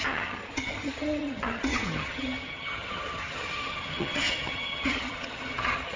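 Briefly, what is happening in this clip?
Metal spatula scraping and knocking against a non-stick electric wok while stir-frying bitter melon and pork. Repeated sharp clicks and scrapes sound over the food's steady sizzle.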